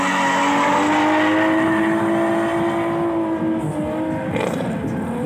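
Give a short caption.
Drift car's engine revving hard with its tyres squealing and skidding through a sustained sideways slide.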